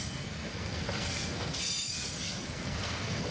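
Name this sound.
freight train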